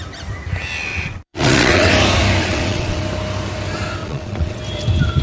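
Birds calling outdoors. The sound drops out completely for a moment about a second in and comes back suddenly louder.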